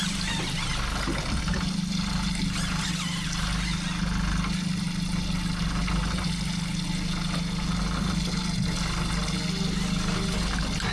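Small fishing boat's engine idling with a steady low hum.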